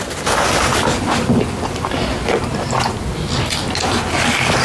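A person chewing a mouthful of food close to the microphone: faint, irregular small clicks and crackles.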